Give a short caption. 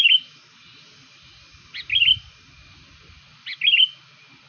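Sooty-headed bulbul giving short, bright chirping call phrases.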